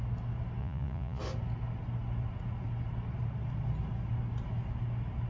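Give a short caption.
A steady low background hum with a few faint, brief ticks over it.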